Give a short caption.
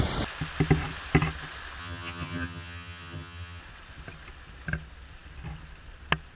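Flash-flood water running through a desert wash.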